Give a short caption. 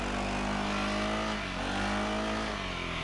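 Off-road vehicle's engine revving up and easing off again and again, each rise holding briefly before the pitch drops, as the throttle is worked over rough ground.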